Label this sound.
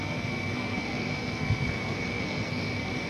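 room hum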